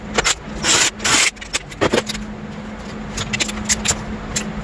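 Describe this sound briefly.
Metal parts being handled and seated as an aluminium cam holder and its bolts are fitted over the camshaft of a Honda CRF250R cylinder head.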